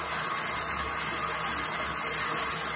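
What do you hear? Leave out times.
Domestic monoblock water pump running steadily, its hose pouring a strong stream of water into a plastic bucket at good pressure.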